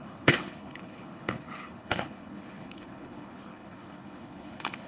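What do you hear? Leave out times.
Three sharp plastic clicks and snaps from handling a hard plastic equipment case and the zip-tie seals on its latches, the first the loudest.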